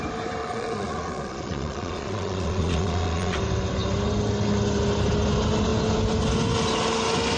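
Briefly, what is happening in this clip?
Tata 2518 tipper truck's diesel engine pulling through pond water, growing louder and rising in pitch as it comes closer.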